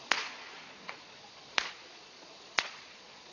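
Sharp firework pops, one about every second, three loud and one faint, over a faint steady hiss.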